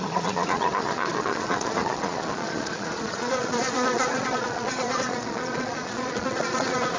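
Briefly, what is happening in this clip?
Insects buzzing in faint steady hums that fade in and out, with scattered faint clicks.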